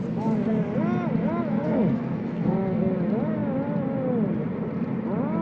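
A man's voice making wordless gliding vocal sounds that swoop up and down in pitch, over the steady low drone of a car cabin.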